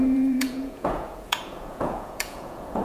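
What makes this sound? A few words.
ticking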